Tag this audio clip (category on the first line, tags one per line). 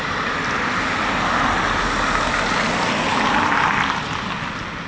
Sound effects > Vehicles
Car
Field-recording
Finland